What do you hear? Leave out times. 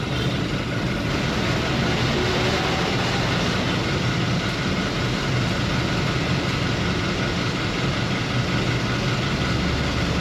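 Scania K320 IA articulated city bus's engine idling steadily, heard from the driver's cab, with the noise of surrounding traffic.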